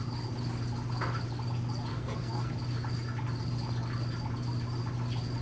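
A cricket chirping, a high-pitched chirp repeating in a steady rhythm, over a steady low hum.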